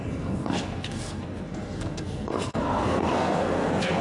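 Tennis rally on a hard court: a few sharp racket strikes of the ball and scuffing shoes, over the low, steady hush of an arena crowd.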